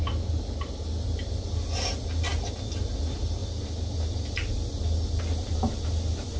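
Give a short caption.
Chopsticks clicking against ceramic bowls while eating: a scattering of small light clicks.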